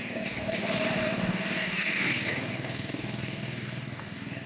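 A motor vehicle's engine running, louder about a second in and easing off over the last couple of seconds.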